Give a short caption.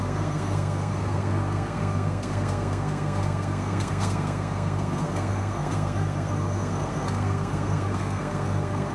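Steady low electric hum of workshop machinery, a motor or fan, running evenly throughout, with a few faint light clicks.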